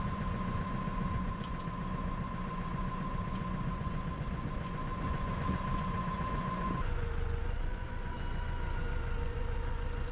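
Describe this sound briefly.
Tractor engine running at a steady idle with a constant whine, while a few sharp clicks sound as hydraulic hose couplers are pushed home.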